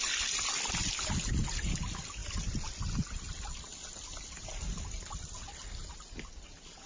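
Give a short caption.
A small mountain spring trickling and splashing over rocks and onto a hand held under the flow.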